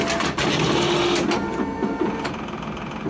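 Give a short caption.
Toshiba 4505AC copier's dual-scan document feeder scanning a sheet. A steady motor whine comes first.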